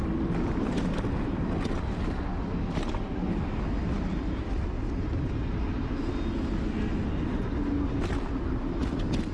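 Wind and road noise from an Apollo Explore electric scooter in motion, picked up by a handlebar-mounted GoPro: a steady, loud rumble with a few light clicks and rattles.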